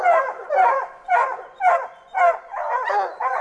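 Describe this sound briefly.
A pack of hunting hounds baying treed at a black bear up a tree, several dogs barking and bawling over one another without a break. It is the steady tree bark that tells the hunters the bear is treed.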